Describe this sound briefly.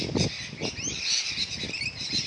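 Birds calling in the background, among them crows cawing. Under them come intermittent scraping and rustling from hands working food in a bowl and on plastic cling wrap.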